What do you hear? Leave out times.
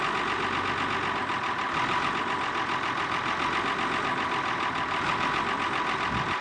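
Ford 8000 tractor's six-cylinder diesel engine running steadily at low speed.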